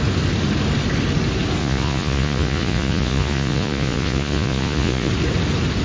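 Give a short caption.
Steady, even hiss of outdoor background noise.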